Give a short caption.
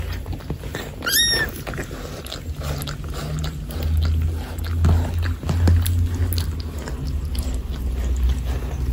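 Two-week-old Maine Coon kittens with their mother.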